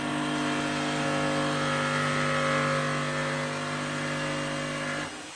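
Corded jigsaw cutting plywood, its motor and blade running steadily. About five seconds in it is switched off, and the motor winds down with a falling whine.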